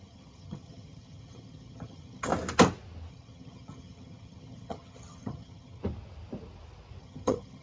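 Wooden knocks and clunks as peeled logs are handled on the log futon frame, loudest a quick double clunk about two and a half seconds in, with lighter knocks scattered through.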